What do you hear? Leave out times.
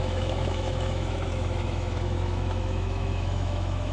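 JCB backhoe loader's diesel engine running steadily as the machine works through shallow floodwater.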